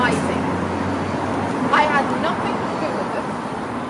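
Steady street traffic noise, with a low vehicle engine hum that fades out a little under two seconds in. Brief snatches of a woman's voice sit over it.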